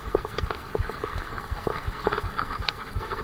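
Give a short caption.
Mountain bike clattering over a rough dirt forest trail: quick, irregular knocks and rattles from the bike jolting over bumps, over a steady rushing noise of tyres on dirt.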